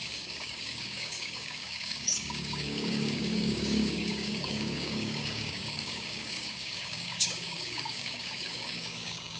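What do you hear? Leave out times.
Steady trickling and splashing of a waterfall sound, played to stimulate a caged double-collared seedeater to sing.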